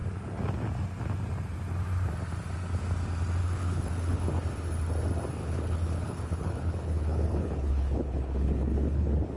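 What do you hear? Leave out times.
Crawler bulldozer's diesel engine running under load as its blade pushes gravel, with a whine over the gravel crunch.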